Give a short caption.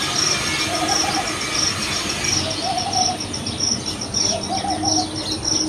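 Outdoor dawn ambience of insects and birds.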